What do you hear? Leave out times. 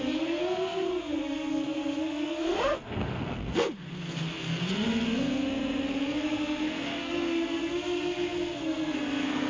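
Brushless motors and props of a 6-inch FPV quadcopter (2407 1850KV motors on 6S, Ethix K2 props) whining, the pitch wavering up and down with the throttle.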